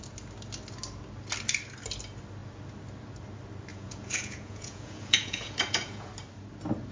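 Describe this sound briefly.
Raw eggs being cracked and their shells broken over a glass measuring jug: scattered sharp taps, shell crackles and light clinks of glass.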